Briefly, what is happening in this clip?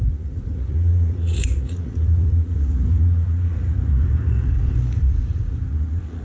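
Scissors snipping through yarn.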